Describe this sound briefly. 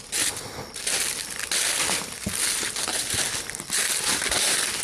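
Footsteps crunching through dry leaf litter on a forest trail, an irregular run of crunches.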